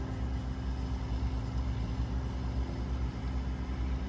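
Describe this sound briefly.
Heavy diesel engine idling steadily, low and unchanging.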